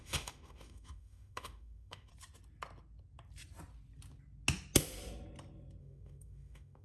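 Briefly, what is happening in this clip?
A hammer striking a pin punch to drive the hinge pin out of a table saw's plastic paddle switch: sharp irregular metal taps, some ringing briefly.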